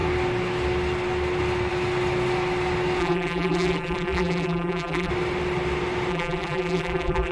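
Steady machine hum with one constant mid-pitched tone over a soft even hiss: a running household appliance in the room.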